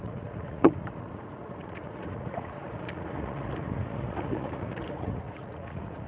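Wind on the microphone and water against a small fishing boat, a steady rumble, with one sharp knock just under a second in and a few faint clicks after it.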